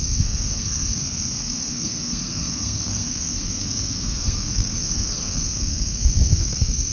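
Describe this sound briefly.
A steady high-pitched insect chorus over low rustling and handling noise.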